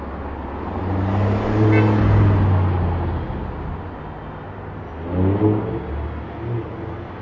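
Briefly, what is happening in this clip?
Supercar engine and exhaust running in street traffic.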